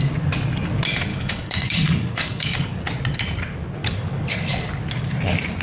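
Metal clicks and clinks as a refrigerant pipe is shifted and clamped in a flaring tool's clamp bar. The sharpest cluster comes about two seconds in, over a steady low hum.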